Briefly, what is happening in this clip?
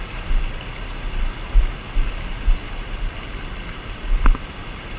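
Steady rush of a fast-flowing river current, with irregular low thumps and a few faint clicks over it.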